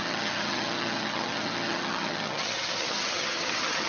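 Steady hiss of a high-pressure water hose spraying the underside of an aircraft, over a steady low hum. About two-thirds of the way through, the hum fades and the hiss turns duller.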